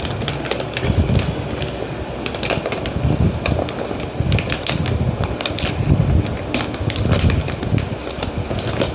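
Brown kraft-paper courier envelope being torn and pulled open by hand: irregular crackling and crinkling clicks of the paper, with dull bumps from handling.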